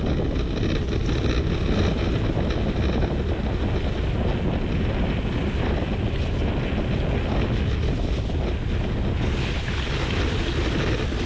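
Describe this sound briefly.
Heavy wind buffeting on the camera microphone during a ride on an electric mountain bike, over a constant low rumble with fine rattle from the ride.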